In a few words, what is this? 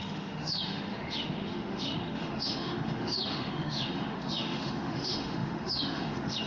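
bird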